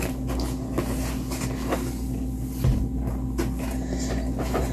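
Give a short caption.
Handling of a diamond-painting kit's boxes and packaging.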